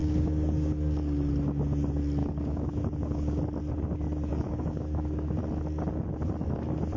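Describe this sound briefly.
Small motorboat's engine running steadily at cruising speed under way, holding one even pitch, with wind buffeting the microphone.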